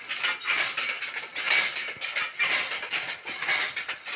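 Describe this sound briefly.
Handlooms at work: a dense, fast, continuous clattering and clacking of the looms' moving parts.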